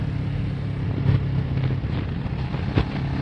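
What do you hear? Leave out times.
Kawasaki ER-6n's 649 cc parallel-twin engine pulling the bike along at road speed.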